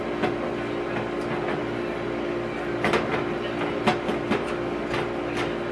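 Small metal measuring cup pressing and scraping a crushed Oreo cookie crumb crust into a springform pan, giving scattered light clicks and scrapes against the metal, most of them in the second half. A steady low hum runs underneath.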